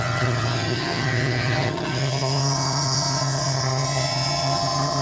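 MBK Booster scooter's two-stroke engine revving up as it pulls away, then holding a steady, high-pitched buzz at high revs, with a brief dip in pitch about one and a half seconds in.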